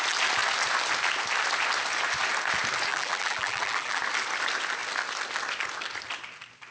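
Audience applauding: many hands clapping steadily, then fading out near the end.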